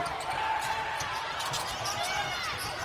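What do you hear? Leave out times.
Arena crowd noise, with a basketball being dribbled on a hardwood court in short, sharp bounces.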